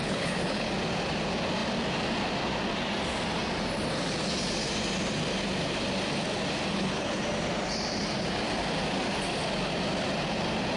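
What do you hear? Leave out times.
Several go-kart engines running steadily as karts lap a track in a large indoor hall. Short high tyre squeals come now and then as karts corner.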